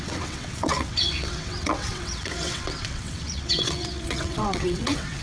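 Long wooden spatula knocking and scraping against a steel wok as chicken and ginger are stir-fried, in sharp strokes about once a second. Chickens clucking in the background between the strokes.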